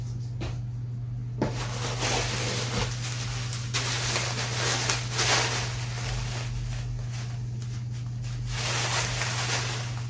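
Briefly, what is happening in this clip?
Clear plastic bag of perlite crinkling and rustling in uneven stretches as it is handled and opened. A steady low hum runs underneath.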